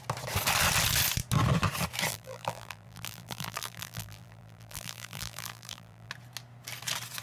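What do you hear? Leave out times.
Packaging of a building-brick toy set being torn open and crinkled.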